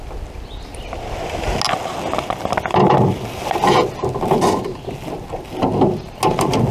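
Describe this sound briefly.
Handling knocks and clatter in an aluminum canoe as a small bass is laid on a plastic measuring board.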